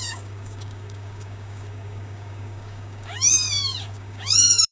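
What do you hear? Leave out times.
Eight-day-old kittens mewing.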